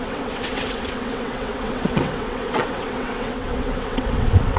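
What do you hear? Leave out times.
A honey bee swarm buzzing, a steady dense hum of many bees, as the swarm is shaken off a cut branch into a nucleus box. A few short knocks and rustles of twigs come through the hum.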